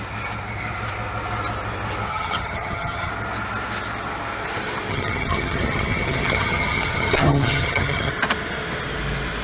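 A van's engine idles steadily while a car door is slammed shut, a single loud bang about three-quarters of the way through, followed by two lighter clicks.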